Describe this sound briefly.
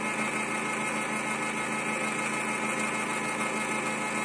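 Homemade CNC router spindle with a 6 mm end mill machining a wooden sphere as the blank turns on the rotary axis. The spindle motor and the cutting run as a steady mechanical drone with several even tones over a hiss.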